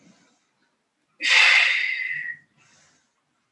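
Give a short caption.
A woman's forceful exhalations during a single-leg glute bridge exercise.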